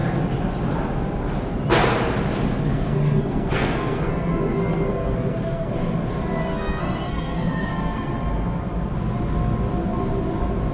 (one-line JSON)
{"title": "cologne, josef-haubricht hof, vhs, klanginstallation zu plan08", "date": "2008-09-23 09:19:00", "description": "temporäre klanginstallation zu plan08 von johannes s. sistermanns in den paternostern der volkshochschule köln\nsoundmap nrw: social ambiences, art places and topographic field recordings", "latitude": "50.94", "longitude": "6.95", "altitude": "56", "timezone": "Europe/Berlin"}